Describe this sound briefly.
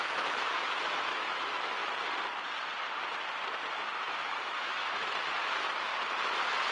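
Wind rushing past a Bixler RC plane's onboard camera, with the faint whine of its electric motor and propeller.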